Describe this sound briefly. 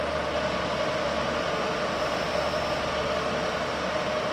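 Correa A-10 CNC bed milling machine running under power: a steady machine hum with one constant whining tone.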